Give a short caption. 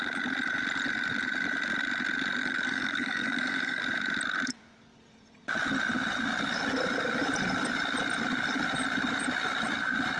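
Homemade metal lathe, driven by a salvaged electric lawnmower motor on a VFD, running with a steady whine while turning metal stock.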